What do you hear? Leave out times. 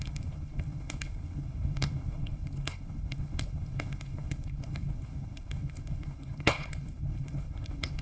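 Wood campfire crackling.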